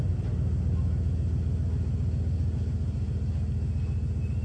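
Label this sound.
vehicle engine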